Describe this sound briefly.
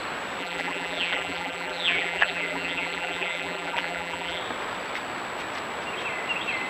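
Songbirds singing at dawn.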